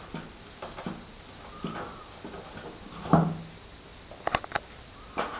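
Kittens playing in and around a cardboard box: faint, scattered taps and scuffs of paws on cardboard and carpet, a louder thump about three seconds in, and a quick cluster of sharp clicks about a second later.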